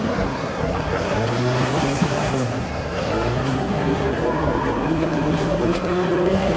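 Gulf Stream motorhome's engine revving up and down under load as it is driven out of soft dirt, with a whine that climbs in pitch about halfway through.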